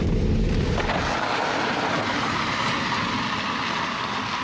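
Car cabin road and engine rumble for about the first second, then a cut to a steady outdoor hiss that slowly fades.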